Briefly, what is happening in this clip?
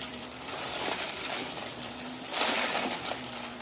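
Shark upright vacuum running over carpet, its motor humming steadily while small hard debris rattles and clinks up into the nozzle and hose.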